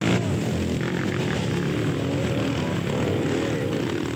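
Dirt bike engine running and revving in a loud continuous drone, cutting out completely for a split second just after the start.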